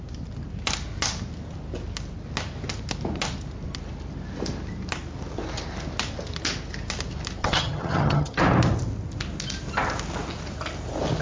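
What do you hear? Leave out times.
Open wood fire crackling, with irregular sharp pops.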